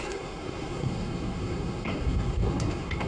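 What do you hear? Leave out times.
Scattered light metal clicks and clinks from an 8mm spanner on the crankshaft sensor's retaining bolt as it is fitted and worked to crack the bolt loose.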